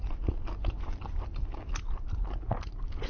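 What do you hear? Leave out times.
Close-miked chewing and mouth sounds of a woman eating a steamed buckwheat dumpling: a steady run of small, irregular smacks and clicks.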